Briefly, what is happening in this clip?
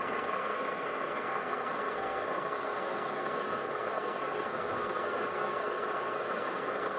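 Metal lathe running steadily with a whine of several steady tones, as a boring bar takes a light spring pass through the bore of a metal disc.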